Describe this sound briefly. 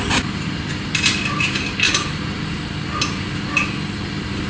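Light, irregularly spaced metallic clicks and taps of a steel rule being handled against a steel workpiece held in a lathe chuck, over a faint steady hum.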